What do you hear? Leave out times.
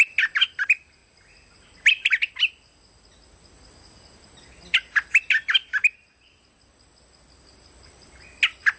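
A caged decoy bulbul (merbah) singing its lure call.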